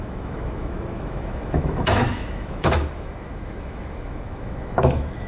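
Tools handled on a wooden workbench: a steel ruler scraped and knocked down onto the bench top, then a metal angle finder set down with a second sharp knock. A steady low hum runs underneath.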